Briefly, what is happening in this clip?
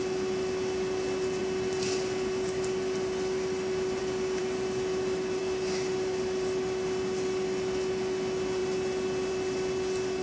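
Electric fan running with a steady whir and a constant humming tone.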